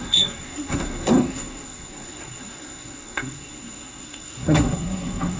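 Oakland passenger lift car and doors: a sharp click, then a loud knock, and a heavier thump a few seconds later, followed by a steady low hum with a few small knocks.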